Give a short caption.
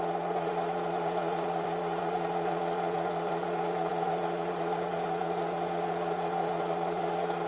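Movie film projector running: a steady mechanical whir and hum from its motor and film transport.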